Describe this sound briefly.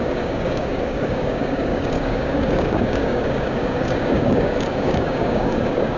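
Steady road and engine noise of a car being driven, heard from inside its cabin through a small camera microphone.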